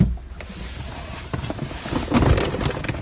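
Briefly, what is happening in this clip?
Handling noise in a small aircraft cockpit.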